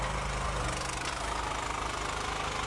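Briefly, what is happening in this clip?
Mini excavator's engine running steadily.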